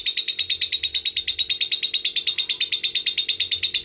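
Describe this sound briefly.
A lovebird's long 'ngekek'.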